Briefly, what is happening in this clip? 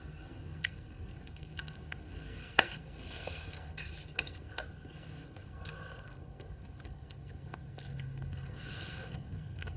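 Close-miked chewing of fried rice by two people eating, with wet mouth sounds and bites. Metal spoons click and scrape against ceramic plates throughout, a few of the clicks much louder.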